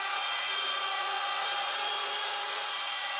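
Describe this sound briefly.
Electric plunge router running and cutting a circular groove in plywood: a steady motor whine mixed with the bit chewing through the wood.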